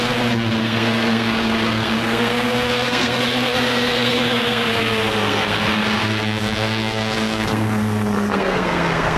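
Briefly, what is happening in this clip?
A DJI F330 quadcopter's brushless motors and propellers whine steadily, heard through the onboard camera.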